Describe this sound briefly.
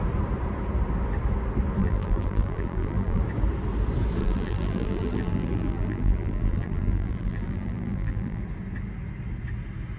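Steady road and tyre rumble inside the cabin of a Tesla electric car cruising on a highway.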